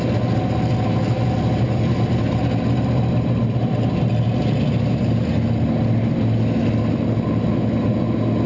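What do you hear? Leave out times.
Chevrolet 305 V8 of a bomber-class stock car running steadily under light throttle, heard very loud from inside its stripped cockpit. The engines of the surrounding cars mix in.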